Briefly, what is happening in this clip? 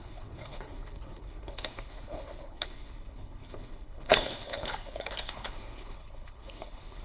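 Light scattered clicks and plastic handling noises from a Honda Civic fuel pump top hat assembly as its wires are worked out of a plastic retaining clip.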